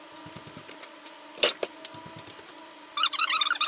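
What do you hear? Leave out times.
Scattered light clicks and taps of a dye spoon against jars and a cup as powdered dye is sprinkled onto a tied shirt, over a steady hum.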